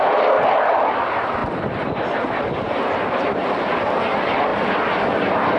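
Eurofighter Typhoon's twin EJ200 jet engines during a slow, gear-down flypast: a steady, rushing jet noise that dips slightly about two seconds in.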